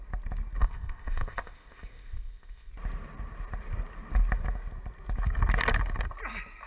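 Wind buffeting the microphone on a fast mountain-bike descent of a dirt woodland trail, with the bike knocking and rattling over bumps. There is a louder rushing scrape about five and a half seconds in.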